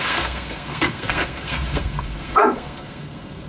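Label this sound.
dog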